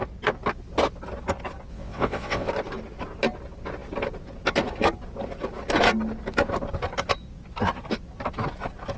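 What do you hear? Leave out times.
Hard plastic housing of an Airfree Onix 3000 air purifier being pried and worked apart by hand: a dense, irregular run of clicks, creaks and scrapes, with a few sharper snaps as the shell gives.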